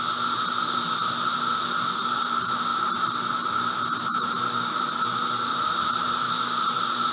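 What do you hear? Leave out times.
Chorus of Brood V seventeen-year periodical cicadas (Magicicada).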